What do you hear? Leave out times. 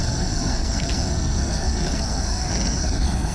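Steady high-pitched chirring of insects, with a few faint soft clicks.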